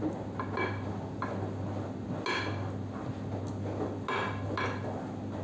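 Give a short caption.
Wooden-handled pastry brush clinking against glass as it is dipped into a bowl of melted butter and worked over a glass baking dish.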